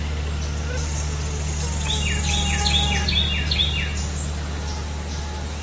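A songbird sings a quick run of about six repeated notes starting about two seconds in, over a steady low hum and faint high chirping from the woods.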